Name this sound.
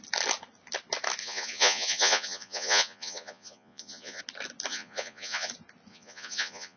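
plastic wrapper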